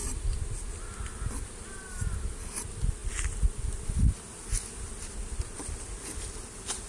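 Honeybees buzzing around an open wooden box hive while its frames are handled, with scattered light wooden clicks and one dull thump about three and a half seconds in.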